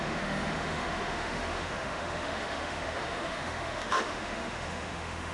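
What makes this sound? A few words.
motor grader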